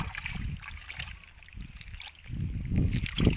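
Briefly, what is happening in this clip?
Muddy water sloshing and splashing as someone wades and works by hand in a flooded mud hole, in irregular low surges with small wet clicks.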